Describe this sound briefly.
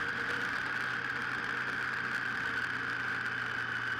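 Motorcycle engine running on the move, recorded from the bike, under a steady high-pitched whine and wind noise.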